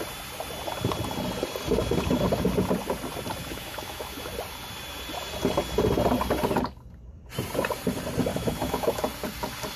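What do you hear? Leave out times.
Power-driven paddle mixer churning Portland cement and water slurry in a galvanized metal can, a motor whine under sloshing and scraping.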